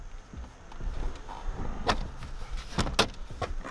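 Hard-shell suitcases and a cooler box being shifted around in a car's boot, with sharp knocks about two seconds in and two more close together a second later.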